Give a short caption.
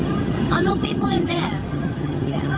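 Inverted steel roller coaster train running along the track overhead, a steady low roar.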